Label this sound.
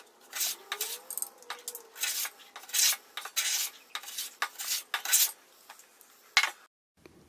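hand plane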